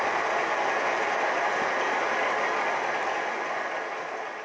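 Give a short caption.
Audience applauding.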